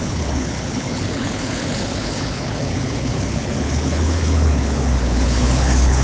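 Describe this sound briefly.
Road traffic on a city street: a steady wash of passing-vehicle noise.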